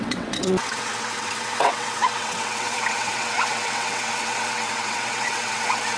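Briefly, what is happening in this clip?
Steady hiss at a gas stove where a large steel pot of tomato stew is simmering and steaming.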